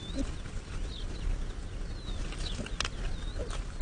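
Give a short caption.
Outdoor ambience.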